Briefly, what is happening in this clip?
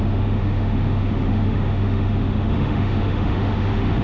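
Diesel engine of a septic vacuum truck idling steadily with a constant low drone.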